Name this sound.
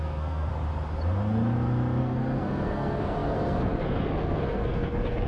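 outboard motor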